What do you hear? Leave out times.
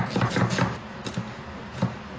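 Kitchen handling sounds: containers and a glass bowl knocking and clinking on a countertop, with many sharp knocks.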